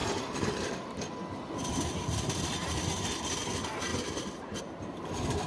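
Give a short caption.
Alstom Citadis light rail tram passing close by at low speed on street track, its wheels running over the rails in waves of noise with short lulls. A thin, steady, high-pitched squeal from the wheels runs through much of it.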